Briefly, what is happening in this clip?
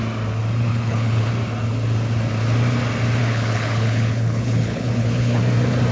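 Mitsubishi Delica 4x4 van's engine running at a steady, low pitch as the van drives slowly through a boggy rut, getting slightly louder as it comes closer.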